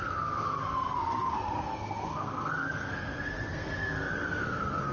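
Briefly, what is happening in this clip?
Ambulance siren on a wail.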